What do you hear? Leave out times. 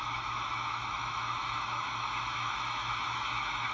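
MTH Protosound 3.0 AEM-7 O gauge model locomotive's onboard sound system playing the electric locomotive's running sound at Run 8.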